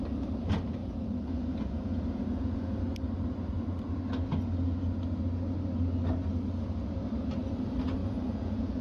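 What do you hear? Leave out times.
Hyundai 220LC crawler excavator's diesel engine running steadily under digging load, with a deep steady hum, while the bucket cuts into a dirt bank. Occasional short knocks and clanks from the bucket and arm.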